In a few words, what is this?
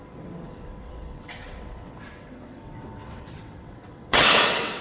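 air rifle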